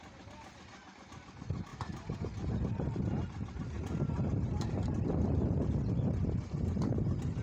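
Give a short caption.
A concrete mixer's engine runs steadily, with scattered knocks and clatter from the work.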